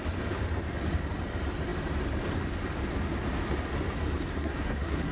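Cabin noise of a VAZ-2101 'kopeyka' driving along a dirt road: its four-cylinder engine running under a steady low rumble of road noise, with faint clicks and rattles from the body.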